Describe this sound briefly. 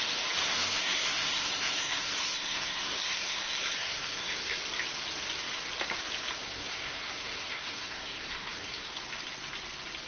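Tempe frying in hot oil in a wok: a steady sizzling hiss with fine crackles, easing slightly in loudness as it goes.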